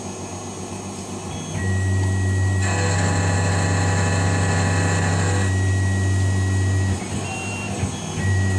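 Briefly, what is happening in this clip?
CNC milling machine running a 6 mm end mill at 2400 rpm through tool steel under flood coolant.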